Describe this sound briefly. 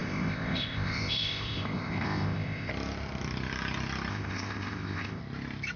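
Roadside traffic ambience: vehicles passing steadily on a nearby road.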